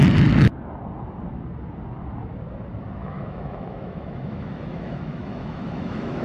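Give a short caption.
Fighter jet taking off on afterburner, its engine noise loud and rising as it passes.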